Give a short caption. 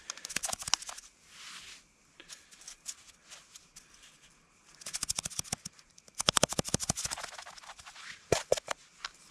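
Fresh snow crunching as a hand scoops and packs it into a small metal camping pot, in several short bursts of rapid crackling.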